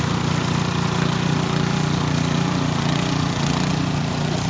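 Gas-powered walk-behind snowblower engine running steadily at a constant pitch as the machine clears and throws snow.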